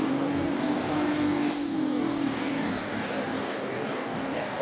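A heavy street vehicle running close by: a steady low hum that fades after about three seconds, with a short hiss about two seconds in.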